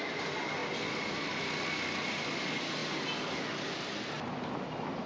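Vintage yellow Lisbon tram running past over its rails on a cobbled street, a steady rolling rumble with a thin high whine over it for the first few seconds.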